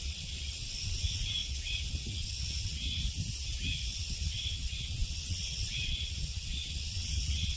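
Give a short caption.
Forest insects chirping in steady, evenly repeating high pulses, over a low, fluctuating rumble.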